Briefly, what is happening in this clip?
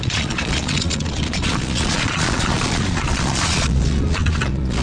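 A folding camp cot being unpacked: nylon carry bag and cot fabric rustling, with a few sharp knocks from the cot's frame parts, over a steady low rumble.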